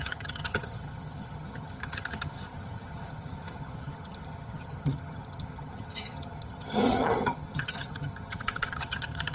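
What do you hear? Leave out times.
Computer keyboard typing in quick runs of key clicks.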